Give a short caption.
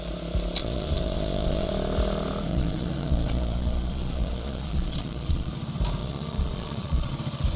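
Off-road motorcycles riding through a shallow river, their engines running with a wavering pitch as the riders work the throttle.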